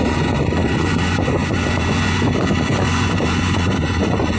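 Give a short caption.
Steady engine and road noise of a vehicle travelling at speed, with wind buffeting the microphone.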